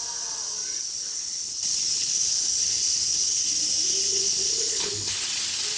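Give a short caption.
Stovetop pressure cooker hissing steadily as steam escapes from its valve while the meat cooks under pressure.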